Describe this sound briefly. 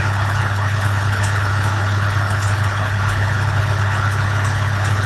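Steady low electrical hum with a fainter hiss over it, unchanging, and a few faint ticks.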